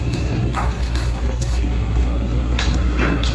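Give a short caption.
A Siberian husky licking food off a silicone lick mat.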